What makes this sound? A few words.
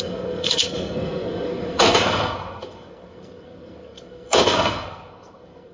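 gunshot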